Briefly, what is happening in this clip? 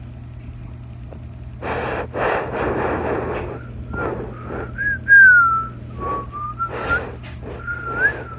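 A person whistling a wandering, unsteady tune, broken by stretches of breathy rushing noise, over a low steady hum.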